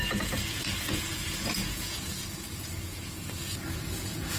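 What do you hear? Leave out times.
Okonomiyaki frying in a pan with a steady sizzle, with several sharp clatters of cookware, pan and lid.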